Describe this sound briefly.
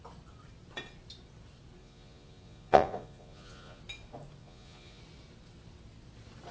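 Glass liquor bottles knocking and clinking as they are handled and put down on a wooden table.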